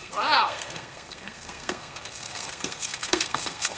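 Light, scattered clicks and clinks from armoured fighters' gear moving during rattan sparring practice. A short vocal call comes about half a second in.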